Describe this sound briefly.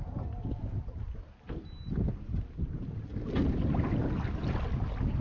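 Wind rumbling on the microphone, with scattered knocks and rattles of crab pots and rope being handled in an aluminium dinghy.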